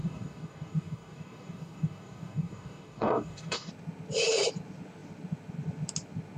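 A beer glass set down on the table with one sharp knock, followed about a second later by a short breathy exhale, over a low steady room hum with a few faint clicks near the end.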